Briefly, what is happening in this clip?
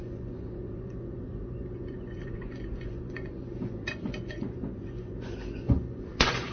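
Small metal clicks and clinks of a tool and terminal hardware (nut, washer) being worked onto a subwoofer's terminal post.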